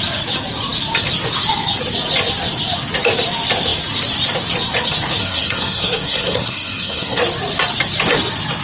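Light metallic clicks and taps of a motorcycle front fork tube and its clamp parts being handled and fitted, a sharp click about three seconds in and a few more near the end, over a steady high hiss.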